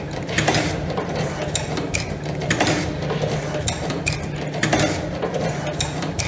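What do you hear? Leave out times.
Automatic wire cutting, stripping and tin-soldering machine running through its cycle.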